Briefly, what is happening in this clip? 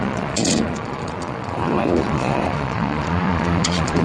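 Fishing tackle being handled and cast from a small boat: scattered sharp clicks and knocks from the rod, reel and boat.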